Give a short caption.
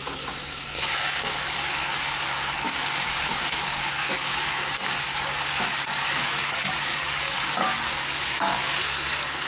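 Chopped onions and diced potatoes frying in oil in a pan, sizzling steadily. A steel slotted spoon stirs and clinks against the pan now and then.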